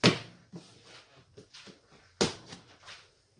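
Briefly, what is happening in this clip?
Yeast dough being kneaded by hand on a countertop.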